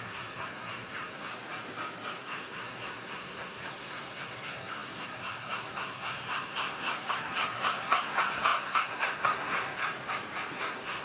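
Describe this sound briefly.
Model railway trains running on the layout's tracks: a continuous hiss of wheels and motors with rapid, even clicking of wheels over the rail joints.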